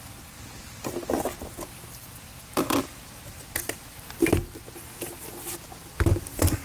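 Hands working the battery latch and cover of a Panasonic CF-31 Toughbook rugged laptop to remove its battery. A short sliding scrape is followed by sharp plastic clicks. Near the end come three or four heavier knocks as the laptop case is set down on the table.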